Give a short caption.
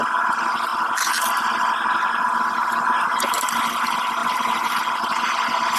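Aqua regia holding dissolved gold fizzing in a glass beaker as urea is spooned in, the urea breaking down the leftover nitric acid. A steady hiss, with a few light clicks of the spoon against the glass.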